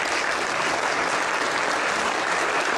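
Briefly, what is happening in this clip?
Audience applauding.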